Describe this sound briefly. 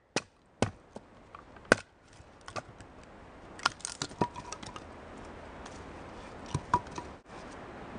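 A wooden baton striking the spine of a Fallkniven A1 knife to split a short upright section of wood.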